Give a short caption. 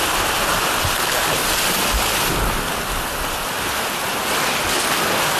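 Sea rushing and splashing past the hull of a trimaran under sail, with wind buffeting the microphone.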